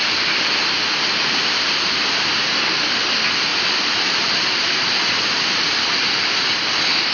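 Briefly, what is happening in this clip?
Loud, steady rush of a river in flood.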